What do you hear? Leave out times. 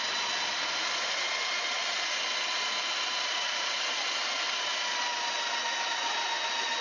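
Electric diamond core drill on a rig stand running steadily with a high motor whine as its diamond core bit cuts into concrete. The pitch sags a little now and then.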